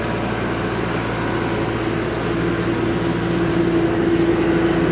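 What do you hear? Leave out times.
Bobcat 863 skid-steer loader's diesel engine running steadily as it lifts and carries large square hay bales, the engine note shifting with the hydraulic load.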